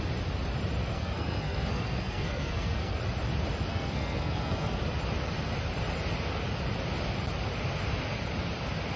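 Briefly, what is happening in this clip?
Heavy storm surf crashing and churning against rocky cliffs, a steady roar of breaking waves and foaming water, with wind rumbling on the microphone.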